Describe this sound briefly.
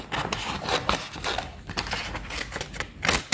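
Small scissors snipping through a sheet of white HVS printer paper.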